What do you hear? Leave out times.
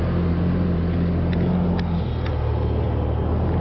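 UTV engine running steadily under way on a dirt trail, heard from inside the open cab, its pitch rising for a couple of stretches.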